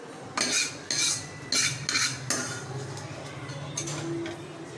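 A metal spoon scraping cooked mash dal out of a karahi and knocking against the pan. There are about five quick scrapes in the first half, then one fainter scrape a little later.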